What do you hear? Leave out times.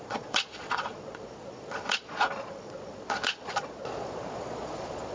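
Kitchen knife slicing tomato and cucumber on a cutting board: crisp cuts with sharp knocks of the blade meeting the board.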